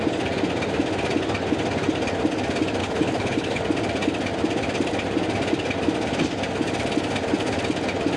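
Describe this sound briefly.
Heritage British Rail diesel locomotive's Sulzer engine idling steadily, with a fast, even pulse.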